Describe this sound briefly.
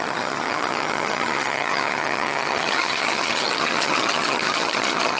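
Outdoor wetland ambience: steady background noise with birds calling.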